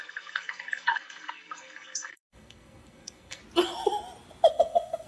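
Small drips and trickles of liquid falling into water, as in a toilet bowl. After a brief break about halfway through, a person's voice with short repeated bursts like laughing takes over.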